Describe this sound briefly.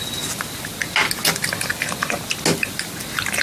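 Japanese badger chewing and biting banana slices, a run of small irregular mouth clicks and smacks.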